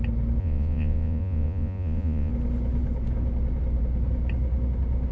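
Scania S500 truck's V8 diesel cruising at a steady speed, heard from inside the cab as a constant low drone with road rumble and a steady hum.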